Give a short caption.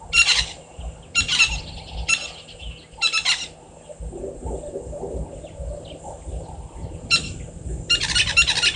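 Wild birds calling in the bushveld, with harsh, squawking calls.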